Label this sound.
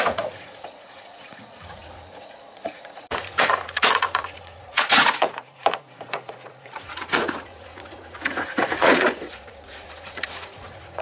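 knocking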